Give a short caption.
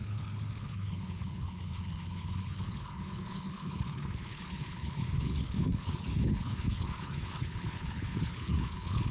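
Platzer Kiebitz homebuilt biplane's piston engine and propeller running at low, idle-like power while taxiing, the steady hum growing louder as the plane comes closer.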